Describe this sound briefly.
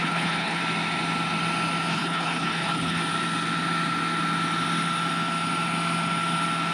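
Large radio-controlled scale Aérospatiale Gazelle helicopter in flight, its Jakadofsky Pro 6000 model gas turbine running steadily with a constant high whine over the whir of the main rotor.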